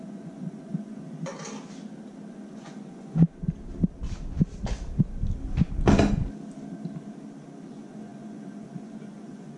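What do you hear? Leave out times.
Fork and chopsticks scraping and clinking against a frying pan and a ceramic plate as spaghetti is lifted out and twirled onto the plate.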